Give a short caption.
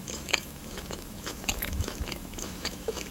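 Close-miked chewing of a soft marshmallow sweet: a run of small wet mouth clicks and smacks.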